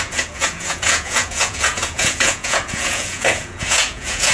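Metal spoon scraping and clacking against a plastic mixing bowl as margarine and sugar are creamed together by hand. The strokes come fast and regular, about five a second.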